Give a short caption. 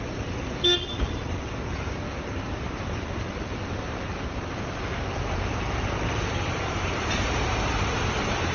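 A Mercedes-Benz Citaro single-deck diesel city bus pulling out and driving past on the wet road.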